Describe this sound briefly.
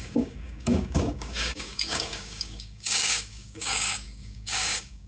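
Scattered clicks and knocks of metal tools and brake parts being handled during rear brake pad work on a motorcycle, over a faint steady hum.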